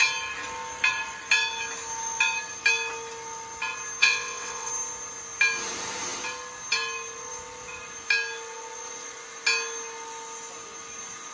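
Bell of East Broad Top No. 16, a steam locomotive, ringing as the engine moves slowly: strikes come about twice a second at first, then slow to one every second and a half and stop near the end, the last one ringing out. A short hiss of steam about five and a half seconds in.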